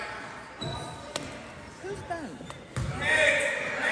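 Basketball bouncing on a hardwood gym floor, two low thumps about two seconds apart, echoing in the large hall. Voices call out around it and grow louder near the end.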